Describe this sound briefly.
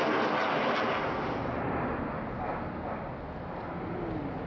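Formation of Aermacchi MB-339 jet trainers flying past, their turbojet engines swelling and fading as they pass.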